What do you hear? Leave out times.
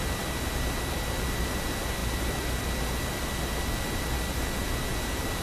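Steady hiss of the recording's background noise, with a faint constant high-pitched whine and a low hum underneath.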